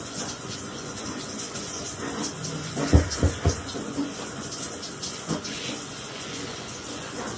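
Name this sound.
shower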